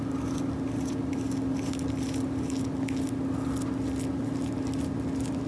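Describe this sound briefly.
A rabbit chewing and tearing fresh mulberry leaves.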